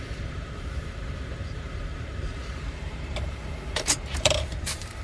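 2011 Cadillac Escalade's V8 engine idling, a steady low rumble heard from inside the cabin, with a few brief sharp clicks about three and a half seconds in.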